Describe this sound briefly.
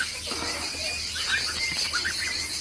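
Poultry calling: many short, high peeps from a brood of ducklings and goslings.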